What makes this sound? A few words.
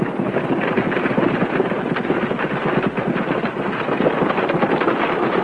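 horse and buggy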